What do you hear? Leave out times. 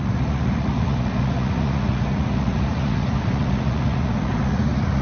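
Propeller-driven piston-engine aircraft in flight: a steady, loud, low engine drone.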